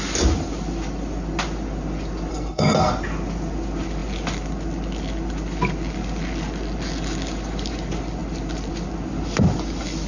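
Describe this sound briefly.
Scattered knocks and clicks of objects being set down and handled.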